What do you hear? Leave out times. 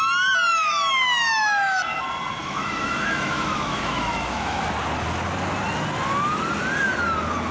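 Several police car sirens sounding together: slow rising-and-falling wails overlapped with fast yelps.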